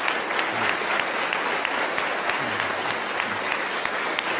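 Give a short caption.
Audience applauding.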